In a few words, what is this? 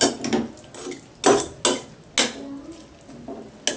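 spoon and pot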